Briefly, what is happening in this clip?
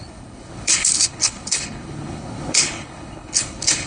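Airsoft shotgun firing repeatedly.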